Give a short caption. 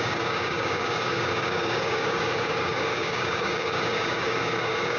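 Bridgeport milling machine running steadily, its quarter-inch end mill slowly cutting a slot in a vise-held block: an even machine hum and hiss with several steady tones.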